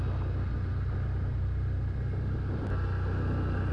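Can-Am Outlander Max 1000 XTP quad riding at a steady speed: a steady low drone from its V-twin engine, mixed with rumble from the tyres on block paving.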